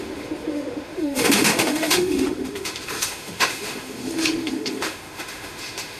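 Domestic pigeons cooing, low warbling coos in two spells, the second around three and a half to four and a half seconds in. A few sharp clicks and knocks come in the middle.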